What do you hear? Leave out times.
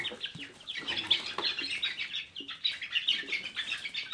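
Young chickens in a wire brooder pen peeping rapidly and flapping their wings as they scramble away from a hand reaching in to catch them.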